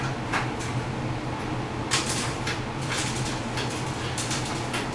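Handling noise: scattered soft scrapes and clicks from a hand-held phone and camera, a cluster of them about two seconds in, over a steady low hum.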